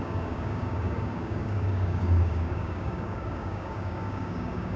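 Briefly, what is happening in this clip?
Hong Kong MTR M-Train running and slowing into a station, a steady rumble with faint whining tones.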